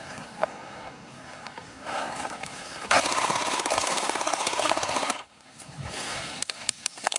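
Airsoft M60 electric machine gun firing one sustained full-auto burst of about two seconds, a fast, even rattle, starting about three seconds in. Before it there is rustling of quick movement, and near the end scattered sharp snaps of single airsoft shots.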